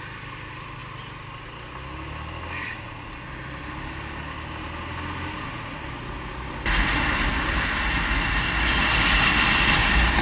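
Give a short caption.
Motorcycle engine pulling away, its pitch climbing in steps as it goes up through the gears.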